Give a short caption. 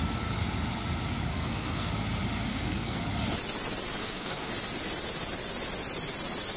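Turbine helicopter running on the ground: a steady engine and rotor rush with a thin high whine.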